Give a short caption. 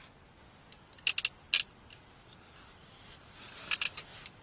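Sharp metallic clicks in quick clusters.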